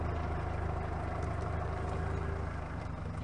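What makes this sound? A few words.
tractor engine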